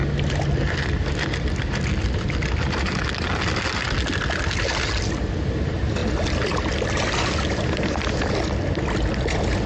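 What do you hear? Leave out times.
Water splashing and churning at the surface of a hatchery pond as fish stir it up, with scattered sharper splashes.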